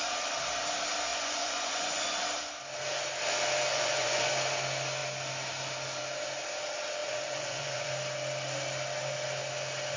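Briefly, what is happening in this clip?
CNC router spindle running at high speed, its bit cutting into a turning wooden pillar blank held on the machine's rotary axis: a steady whine over a dense cutting noise.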